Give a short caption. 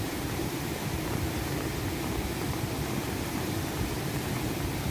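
River in flood rushing past, a loud, steady roar of fast water with no break.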